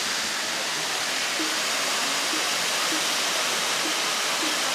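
Waterfall cascading down steep rock slabs: a steady rush of falling water.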